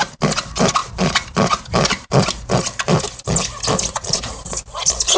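A large knife sawing through the rubber sidewall of a used tire in quick back-and-forth strokes, about four a second.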